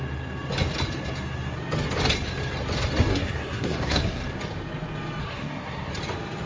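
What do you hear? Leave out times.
Peterbilt 320 side-load garbage truck running, with its Bridgeport Ranger automated arm, which is pretty rough, grabbing, lifting and dumping a wheeled cart; there are repeated sharp knocks and clanks as the cart and arm bang.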